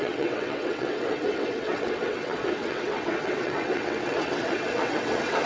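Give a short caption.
Lionel O scale model trains running on three-rail track: a steady, dense rattle of wheels and motors over the rails.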